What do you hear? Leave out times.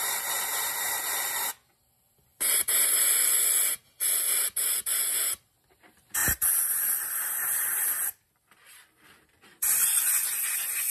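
Compressed air from an air blow gun blown through the ports and passages of a Honda GL1500 Goldwing carburetor body to clear them during a rebuild.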